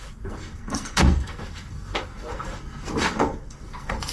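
Workshop handling noises as tools and an air hose are picked up: scattered clicks and knocks, one louder thump a little over a second in, and a short hiss near the end.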